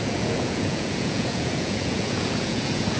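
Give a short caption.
Steady low rushing of a fast, muddy flooded river.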